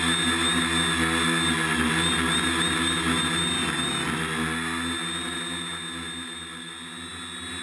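Waterproof Aquacopter quadcopter's electric motors and propellers running steadily, a hum with a higher wavering whine, heard from the camera on board as it flies low. The sound eases off briefly about three-quarters of the way through, then builds again.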